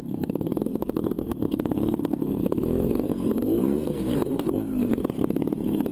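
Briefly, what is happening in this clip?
Trials motorcycle engine heard close up from an onboard camera, revving up and down in short repeated bursts as the bike is ridden over rocks in a trial section.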